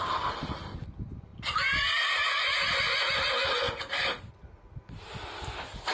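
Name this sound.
horse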